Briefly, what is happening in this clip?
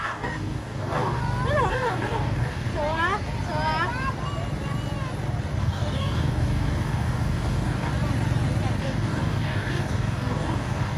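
Busy market background: voices and chatter over a steady low hum and the continuous splashing of a water jet churning a metal basin.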